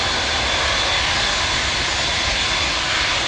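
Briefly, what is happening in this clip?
Boeing 757-200's twin Rolls-Royce RB211 turbofans running at low thrust while the airliner taxis close by: a steady jet roar with a high whine.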